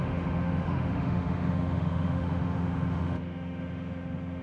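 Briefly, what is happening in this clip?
M109A6 Paladin self-propelled howitzer's diesel engine idling, a steady low hum.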